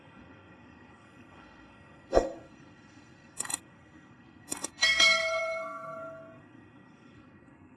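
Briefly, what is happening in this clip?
Several sharp metal knocks and clanks over steady background noise.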